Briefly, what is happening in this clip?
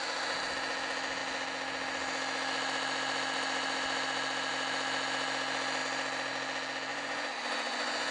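Radio-controlled model hydraulic excavator working: a steady motor-and-pump whine, with the pitch sliding and dipping a few times as the boom and bucket move.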